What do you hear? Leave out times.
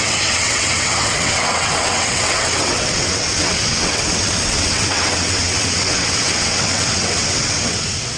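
High-pressure washer jet spraying water onto a dirt bike: a loud, steady hiss over a low machine hum.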